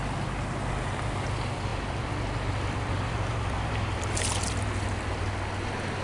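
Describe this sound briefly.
Rushing river water close to the microphone, loud and steady, with a low rumble underneath.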